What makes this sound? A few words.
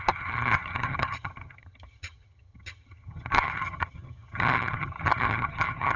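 paintball marker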